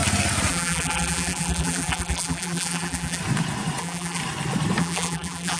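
A small commuter motorcycle's engine running with a low, even pulse as the bike rides up, loudest in the first second and then a little quieter. A few sharp clicks stand out over it, the loudest about two and a half and five seconds in.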